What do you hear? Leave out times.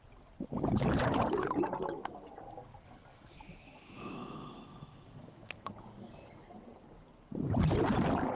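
Scuba diver breathing underwater through a regulator.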